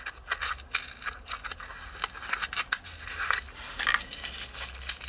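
Packaging being handled and opened by hand: irregular crinkling, rustling and small clicks.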